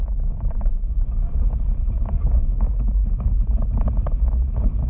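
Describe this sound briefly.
Arctic Cat Wildcat Sport 700 side-by-side's engine running under load, the revs rising and falling as it drives, with scattered knocks and rattles from the machine crossing rocky ground.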